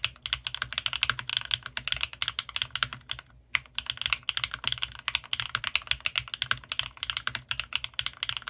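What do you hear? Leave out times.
Fast, continuous typing on a custom mechanical keyboard: a CannonKeys Rekt1800 with lubed Gateron RAW switches, foam-dampened case and PBT keycaps. It makes a dense run of rapid keystrokes that breaks off briefly a few times.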